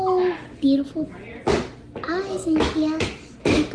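A child's high voice making wordless sounds, broken by about four sharp knocks as a plastic baby doll is handled.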